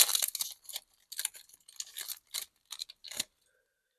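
Foil wrapper of a Topps baseball card pack being torn open: a loud tearing crinkle in the first moment, then a few short, soft crinkles as the wrapper is pulled away.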